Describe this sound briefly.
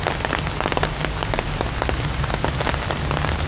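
Rain, with a dense run of sharp ticks from single drops landing close by over a soft hiss, and a faint low hum underneath.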